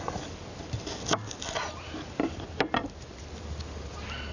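Kitchen knife knocking several times on a wooden cutting board while a garlic clove is cut for peeling, over a low steady rumble.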